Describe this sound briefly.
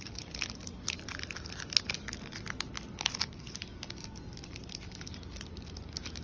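Foil Pokémon booster-pack wrapper crinkling and tearing as it is handled and cut open with scissors, with cards rustling. The sound comes as many short crackles.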